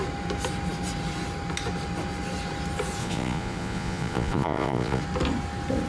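Silicone spatula spreading oil across a nonstick electric grill pan, with faint scraping and light clicks over a steady faint tone. About four and a half seconds in, a slice of bread is laid down on the pan, the loudest moment, a short cluster of sound.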